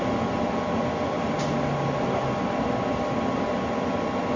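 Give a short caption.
Steady interior hum of a Class 345 electric train carriage, with a few faint high tones held throughout. Occasional sharp clicks and knocks.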